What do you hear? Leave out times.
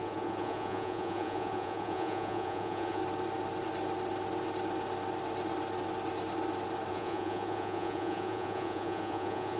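Film projector running: a steady mechanical whir and hum with a few constant tones, unchanging throughout.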